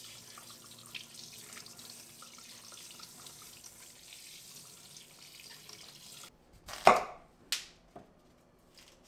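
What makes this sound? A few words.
knife chopping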